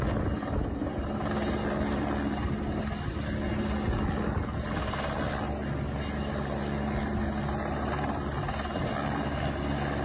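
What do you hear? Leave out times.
Rescue helicopter hovering and manoeuvring close by, its rotor and turbine making a steady drone.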